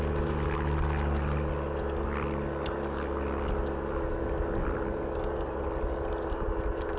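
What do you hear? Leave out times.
LGB garden-scale model train running, heard from a camera riding on it: a steady electric motor hum with the wheels rumbling and clicking over the rail joints.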